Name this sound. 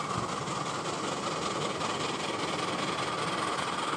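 steam locomotive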